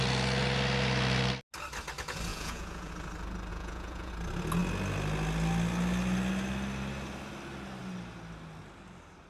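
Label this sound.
engine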